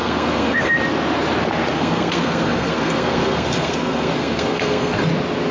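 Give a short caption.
Clinks and taps of metal hand tools against the tractor's steelwork.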